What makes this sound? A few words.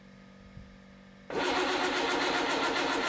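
car engine starter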